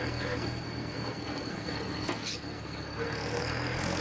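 Tractor engine running under way with a turbo whistle fitted in its exhaust, giving a steady high-pitched whistle over the engine's rumble, like a turbocharged engine. The engine note rises slightly near the end.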